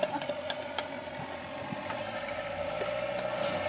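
A van's engine held at high revs as it tries to pull away in deep snow, its drive wheels spinning: a faint, steady whine at one pitch that grows slightly louder toward the end.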